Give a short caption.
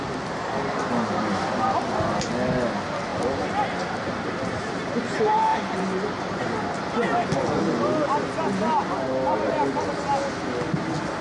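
Many voices talking and calling at once: the general chatter of soccer spectators and players at an outdoor match.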